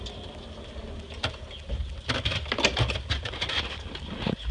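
Goat kids' small hooves stepping on crunchy snow and tapping onto a wooden threshold, a quick flurry of clicks a couple of seconds in. A dull low thump near the end.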